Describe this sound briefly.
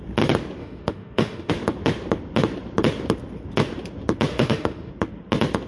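A 100-shot consumer fireworks cake firing.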